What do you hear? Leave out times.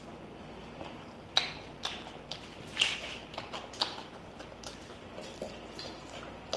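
Close-miked eating: chewing and mouth sounds of people eating noodles and fried chicken, in many short, irregular smacks and clicks.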